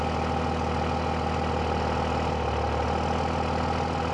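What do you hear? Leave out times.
Stock 24-valve VP44 Cummins 5.9 L inline-six turbodiesel, heard at the tailpipe through a parts-store muffler with a turndown.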